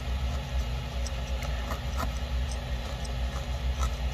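Felting needle poking into a tiny ball of wool: faint, irregular little ticks, roughly two a second, over a low steady hum.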